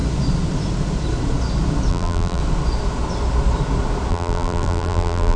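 Low, steady rumble of a distant electric high-speed train approaching on the line, growing slightly toward the end, with a few short, high bird chirps.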